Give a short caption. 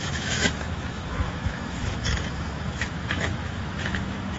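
Plastic toy shovel scraping and scooping sand: short gritty scrapes come irregularly.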